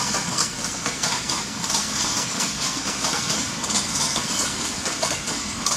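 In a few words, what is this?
train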